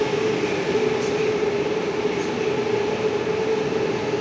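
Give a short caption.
St Petersburg metro 81-725.1 'Baltiets' train pulling out of the station along the platform, its rolling noise mixed with a steady hum.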